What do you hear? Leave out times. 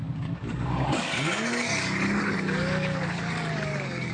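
Car engine running.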